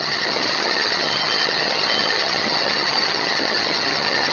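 A chorus of singing insects: a steady high buzz with a faster, very high trill above it pulsing about five times a second.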